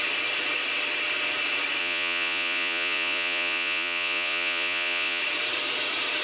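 Countertop blender running at a steady speed, liquidising a tomato into a purée.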